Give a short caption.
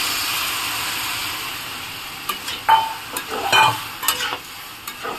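Water poured into a hot kadhai of frying drumstick-and-potato masala sizzles.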